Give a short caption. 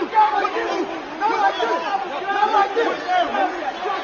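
Several men's voices talking over one another in a jumble of overlapping chatter, with no one voice standing out clearly.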